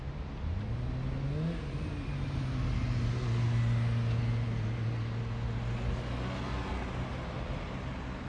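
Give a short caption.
Road traffic passing close by: steady tyre and engine noise.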